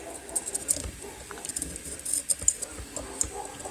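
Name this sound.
soldering iron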